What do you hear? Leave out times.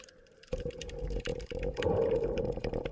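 Muffled underwater sound picked up by a GoPro lowered beneath a pier.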